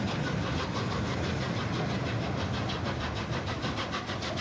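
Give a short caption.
Peppercorn Class A1 steam locomotive 60163 Tornado, a three-cylinder Pacific, pulling away from a stand.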